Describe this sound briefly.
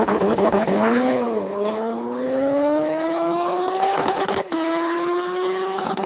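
A high-revving engine accelerating hard through the gears, its pitch climbing and dropping back at each shift. This happens several times.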